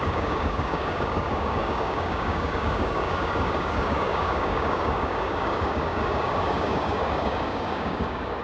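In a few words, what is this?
passenger train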